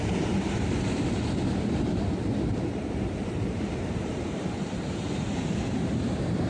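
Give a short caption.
Sea waves surging and breaking against a rocky shore, swelling louder a few times, with wind rushing across the microphone.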